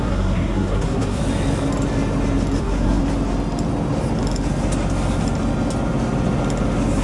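A boat's engine running steadily under way, a low even drone.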